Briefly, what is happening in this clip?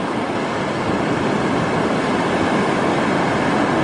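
Small surf waves breaking and washing up a shallow sandy beach: a steady rushing of water that swells and eases slowly.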